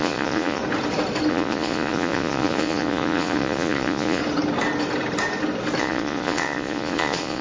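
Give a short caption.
Hand-cranked geared forge blower running steadily: a continuous whirring hum with light gear clatter as it forces air into a freshly lit coal fire.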